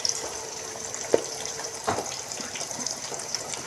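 Raw chicken leg pieces sizzling and crackling in hot oil with fried onions in a metal kadai as more pieces are set in by hand, with two sharp knocks, one a little over a second in and one about two seconds in.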